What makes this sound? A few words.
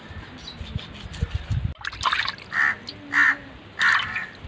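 water splashing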